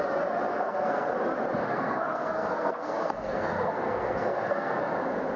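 Spectators and coaches shouting and talking at once during a judo bout, a loud, steady din of many voices with no single voice standing out.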